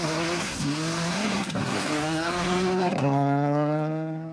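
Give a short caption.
Subaru Impreza rally car driven hard on gravel, its engine revving up and dropping back through a run of quick gear changes.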